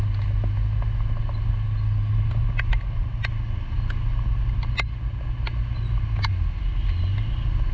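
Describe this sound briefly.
Steady low hum of a motorbike engine riding through heavy rain, over a constant hiss of rain and wet road with scattered sharp ticks.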